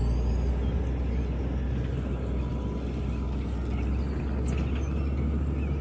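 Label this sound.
engine, birds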